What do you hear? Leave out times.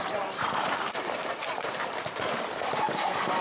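Hoofbeats of a cantering horse on a sand arena.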